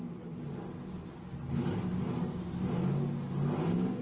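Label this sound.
truck engine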